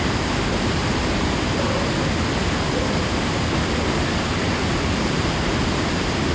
TaoMi River, 埔里鎮桃米里 - Standing stream side
Birds singing, Dogs barking, Brook, A small village in the evening
Zoom H2n MS+XY
Puli Township, 桃米巷55-5號, August 2015